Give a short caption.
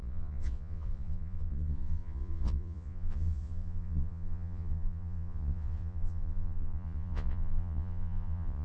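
Volkswagen ID. Buzz Cargo electric van rolling slowly over cobblestones, heard inside the cabin as a steady, uneven low rumble from the tyres and suspension.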